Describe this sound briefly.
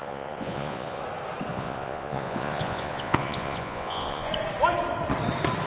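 Volleyball rally in a large gym: a background murmur of players' voices from the courts.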